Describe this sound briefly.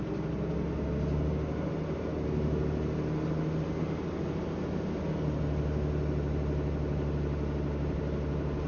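Single-decker bus's diesel engine heard from inside the saloon near the back.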